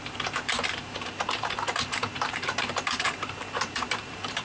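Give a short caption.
Mad Catz S.T.R.I.K.E. 7 gaming keyboard typed on at a normal pace: quiet, irregular clicking of its membrane keys, which are built to mimic the feel of a mechanical keyboard.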